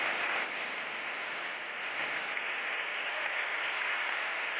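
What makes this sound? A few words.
applause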